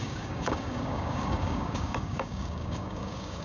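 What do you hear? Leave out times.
Knife chopping on a cutting board.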